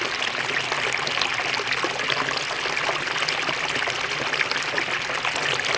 La Source, fontaine bassin artificiel
Rue Alain Fournier, Fontaine dans bassin artificiel à Orléans - La Source (45 - France)
> En construction sur la carte...
Orléans, France, May 2011